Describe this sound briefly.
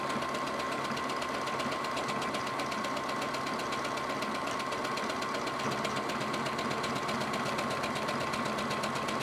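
Brother CS6000i sewing machine stitching a one-step buttonhole with its automatic buttonhole foot.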